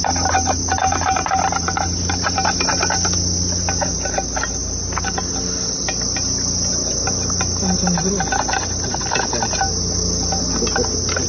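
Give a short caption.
A steady, high-pitched chorus of insects.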